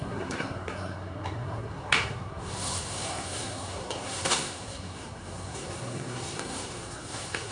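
Baby stroller parts being handled: plastic wheels knocking and clattering, with sharp knocks about one and a half seconds in and again about four seconds in, then the crinkling of the clear plastic bag around the folded stroller as it is lifted. A steady low hum runs underneath.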